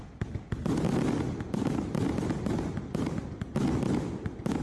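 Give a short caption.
Vivid Pyrotechnics Sky Candy, a 100-shot 30 mm compound firework cake, firing its mine lifts.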